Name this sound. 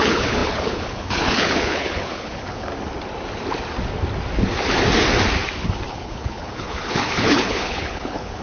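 waves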